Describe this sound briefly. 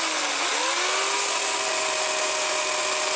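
Craftsman electric chainsaw cutting into a tree stump at its roots.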